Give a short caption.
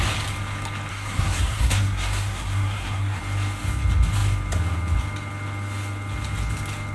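An electric machine's motor running steadily with a low hum and faint whine, under scattered rustles and knocks from handling close to the microphone.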